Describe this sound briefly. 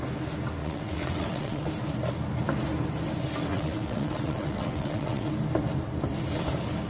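Wooden spatula stirring peanuts through bubbling brown-sugar syrup in a stainless steel saucepan, with a few sharp knocks of the spatula against the pan, over a steady low hum.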